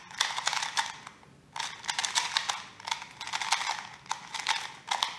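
Qiyi MS 2x2 magnetic speed cube being turned fast in the hands: a rapid run of plastic clicks and clacks as the layers snap round, breaking off for about half a second a little over half a second in. The cube feels kind of dry.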